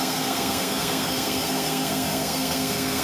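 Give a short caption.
Rail grinding train working along the track.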